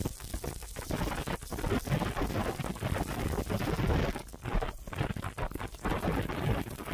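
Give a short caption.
Stick (MMA) welding arc crackling steadily as a coated rod electrode runs a fillet weld joining ribbed rebar to a flat steel bar.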